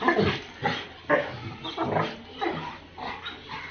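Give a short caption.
Several dogs vocalizing during rough play.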